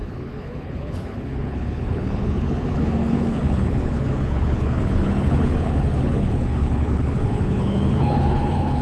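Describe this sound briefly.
Cabin sound of an MAN A22 Euro 6 city bus with a Voith automatic gearbox driven hard.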